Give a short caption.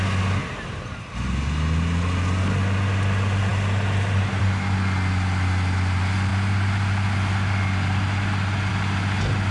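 Heavy construction machine's diesel engine running steadily with a deep, even drone.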